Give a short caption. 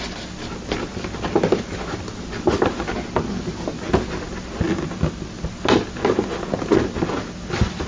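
Irregular clicks, taps and rustles of hands working at a small cardboard box and its packaging to get it open.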